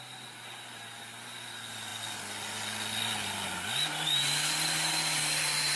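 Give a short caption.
Tanker truck's engine running as it approaches and passes close by, growing louder, with a steady high whine over the engine note.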